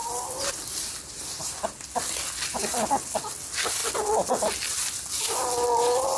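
Black Australorp hens clucking softly: a few short calls, then one longer drawn-out call near the end, with faint light ticks in between.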